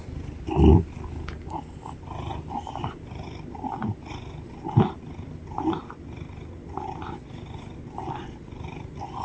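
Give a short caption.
Brown tabby cat purring close up while being stroked on the head, a steady low rumble with soft repeated pulses.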